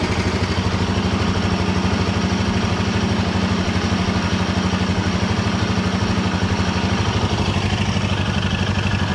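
Royal Enfield Himalayan 450's single-cylinder engine idling steadily on the stand, just after a fresh oil fill. It is run now to draw the new oil through the engine and filter. The idle note changes slightly near the end.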